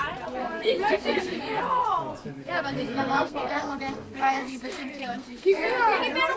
neoscenes: kids on train to Kiel